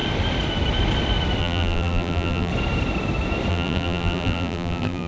Sound effects > Natural elements and explosions
Wind - Multiple Recs
Multiple separate recordings of wind passing through a crack. Recorded with a Zoom H1essential.